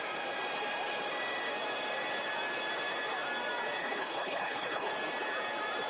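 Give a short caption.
Electric motors of radio-controlled snow-groomer models and their snow blowers running with a steady high whine, several pitches held together, over the dense chatter of a crowded hall.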